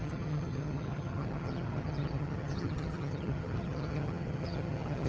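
Steady low machine-like rumble, with a few faint crisp clicks of a cat chewing dried fish.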